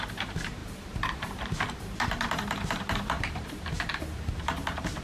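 Keys of a Microsoft Wired Keyboard 600, a membrane keyboard, being pressed in quick clusters of several keys at a time: a run of soft key clicks, thickest about two to three seconds in.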